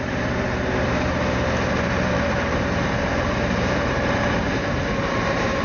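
Engine of a tractor-type lifeboat launch vehicle running steadily as it drives along a road. The sound rises over the first second, then holds level.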